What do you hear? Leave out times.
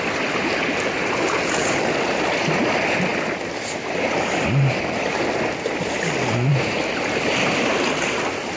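Sea surf washing on the shore, a steady rush.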